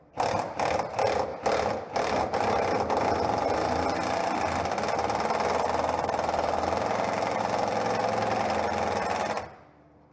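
Milwaukee impact wrench hammering on a bolt: a few short trigger bursts, then one long continuous run of about seven seconds that stops suddenly near the end, working loose a bolt that is stuck fast.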